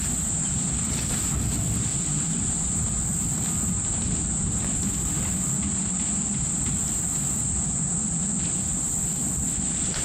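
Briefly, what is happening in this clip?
Steady, high-pitched chorus of insects such as crickets, unbroken throughout, over a low background rumble.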